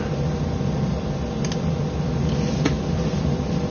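Low steady room noise with two or three faint, short clicks around the middle.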